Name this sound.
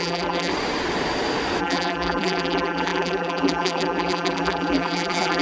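waterfall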